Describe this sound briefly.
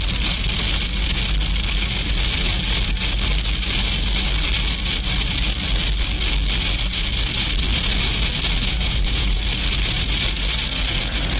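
Loud, constant wind noise buffeting a GoPro's microphone at road speed, with the KTM 990 Adventure's V-twin engine faintly underneath.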